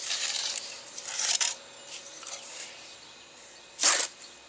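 Masonry pointing tool scraping against brick and mortar as it is worked into a step's mortar joint: a run of gritty scrapes over the first two seconds, then a few fainter ones. A brief louder noise about four seconds in.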